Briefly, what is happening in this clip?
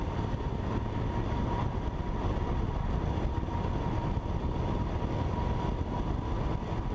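Steady, loud wind and road noise from a car travelling at highway speed, heard through an open window.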